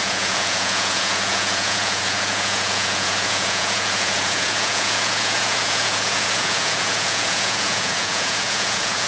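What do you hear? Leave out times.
Floodwater rushing and splashing against the side of a Hummer H1 as it drives through, over the steady drone of its engine.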